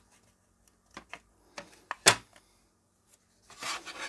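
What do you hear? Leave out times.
Hands fitting a replacement ZX81 keyboard membrane into the computer's plastic case: a few light taps and knocks of plastic.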